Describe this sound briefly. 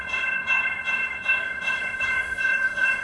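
Railway level-crossing warning bell ringing in rapid, evenly spaced strikes as the gate arms come down, signalling an approaching train.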